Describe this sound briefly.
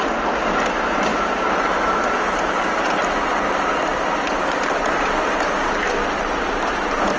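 Tyres of an off-road 4x4 rolling over dry gravel, sand and stones: a steady crunching hiss with scattered sharp clicks and knocks of stones.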